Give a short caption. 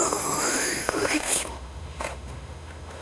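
A person's breathy, whispered vacuum-cleaner noises, made for the Noo-Noo toy as it cleans up.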